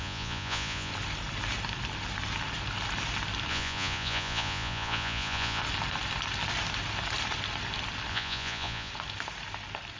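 Chicken karaage pieces deep-frying in hot oil in a cast-iron wok: a steady, dense sizzle full of sharp popping crackles, as more battered pieces are lowered in one by one. The sound drops away abruptly right at the end.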